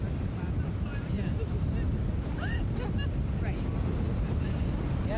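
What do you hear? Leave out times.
Wind rumbling steadily on the microphone, with faint voices talking at times.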